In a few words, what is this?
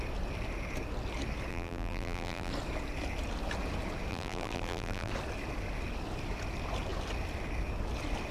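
fishing reel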